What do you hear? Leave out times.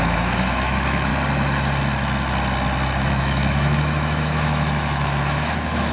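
John Deere 8400 tractor's six-cylinder diesel engine running.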